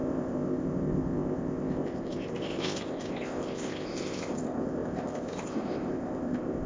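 Water poured in short spells from a glass measuring cup into a steel bowl of flour, splashing and trickling between about one and a half and five and a half seconds in, over a steady low hum.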